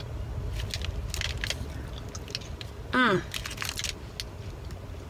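A person chewing a bite of protein bar, with small crunching clicks and crinkles from the bar and its plastic wrapper, and one short falling 'mmm' hum about two and a half seconds in, the loudest sound. A low steady car rumble runs underneath.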